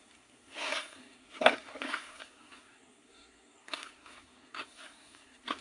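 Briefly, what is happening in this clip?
Dry potting medium being scooped with a cut-off plastic bottle and poured into a plastic tub.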